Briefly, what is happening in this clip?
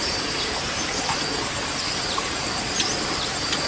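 Rural outdoor ambience: insects keep up a steady high-pitched drone.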